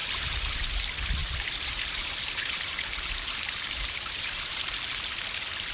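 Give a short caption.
Small woodland creek trickling and splashing over rock ledges in little cascades, a steady hiss of running water.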